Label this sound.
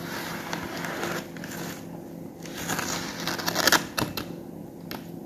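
pastry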